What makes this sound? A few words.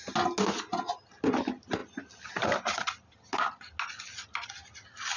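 kitchen utensils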